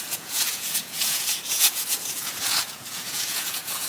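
Paper towel crinkling and rustling in irregular short strokes as a small steel rifle part is rubbed clean of contact cleaner inside it.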